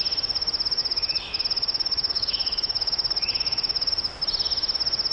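A cricket trilling steadily, a high rapid pulsing that breaks off briefly twice, with a few faint short bird chirps in the background.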